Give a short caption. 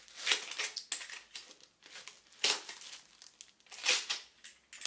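A box cutter slicing through a paper-wrapped cardboard book mailer, with irregular crinkling and scraping of the paper and cardboard as the parcel is cut and pulled open.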